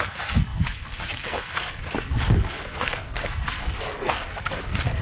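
Outdoor wind buffeting the microphone in uneven low gusts, mixed with irregular crackling rustles.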